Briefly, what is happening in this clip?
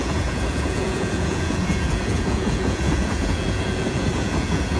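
Freight train of tank cars rolling past, the wheels rumbling steadily on the rails.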